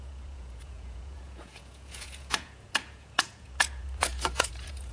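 Wood being split into smaller pieces with a knife: a run of sharp wooden knocks and cracks starting about two seconds in, roughly two a second and coming faster near the end.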